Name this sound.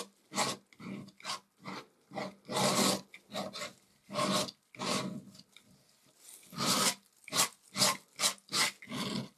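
palette knife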